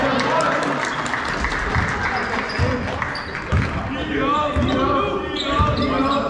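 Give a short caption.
A basketball being dribbled and bouncing on a hardwood gym floor, under indistinct voices of players and spectators, all echoing in a large gym.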